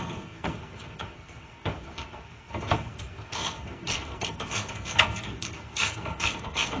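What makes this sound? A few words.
ratchet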